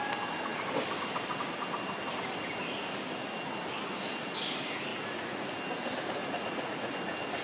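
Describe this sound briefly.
Forest ambience.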